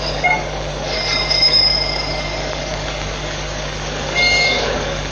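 Bicycle bells ringing several times: a short ring about half a second in, a longer ring from about a second in, and another near the end, over a faint steady low hum.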